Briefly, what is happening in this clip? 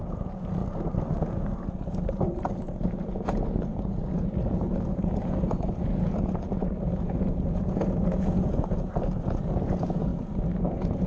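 Mountain bike ridden over a rocky, gravelly trail: a steady low rumble of wind on the microphone and tyres on stones, with frequent small clicks and rattles from the bike.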